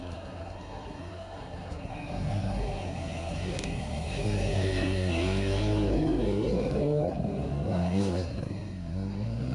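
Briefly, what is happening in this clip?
GasGas EC 300 two-stroke enduro motorcycle engine revving hard in repeated rising and falling bursts as it climbs off-road.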